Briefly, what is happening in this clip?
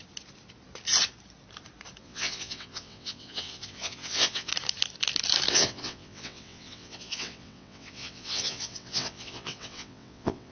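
NBA sticker pack being torn open and its paper wrapper crinkled.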